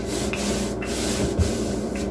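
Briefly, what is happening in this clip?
Wooden rolling pin rolling and rubbing over dough on an oiled wooden cutting board, in repeated strokes.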